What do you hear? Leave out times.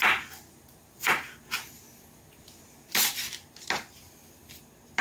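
Kitchen knife chopping vegetables on a plastic cutting board: slicing cucumber.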